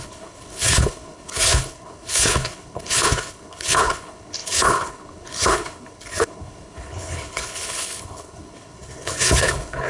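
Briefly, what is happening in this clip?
Chef's knife chopping vegetables on a wooden cutting board, each stroke a sharp knock of the blade on the wood: first garlic chives and an onion with spaced strokes.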